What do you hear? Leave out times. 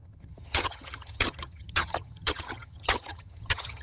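Slush and broken ice being scooped and stirred in a hole cut in lake ice.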